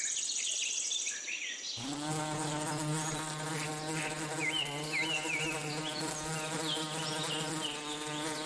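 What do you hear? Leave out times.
A bee buzzing close by.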